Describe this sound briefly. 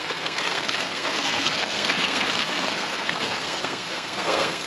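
Tyres of an Outrider Coyote electric four-wheel-drive ATV rolling over rough ground.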